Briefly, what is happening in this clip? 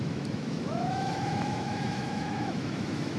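Street traffic.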